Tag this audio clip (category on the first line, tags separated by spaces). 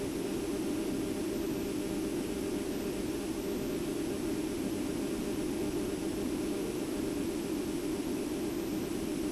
Soundscapes > Nature
weather-data natural-soundscape nature phenological-recording field-recording data-to-sound artistic-intervention alice-holt-forest raspberry-pi soundscape modified-soundscape sound-installation Dendrophone